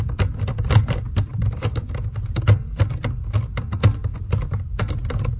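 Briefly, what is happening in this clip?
Irregular clicks and clinks of hand tools working on metal car parts, over a steady low hum.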